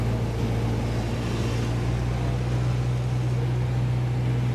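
The piston engine and propeller of a single-engine light aircraft, heard from inside the cockpit in flight, making a steady, unbroken low drone.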